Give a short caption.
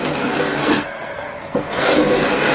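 Small razor plane shaving balsa wood: a series of scraping strokes along the trailing edge of a balsa rudder to taper it.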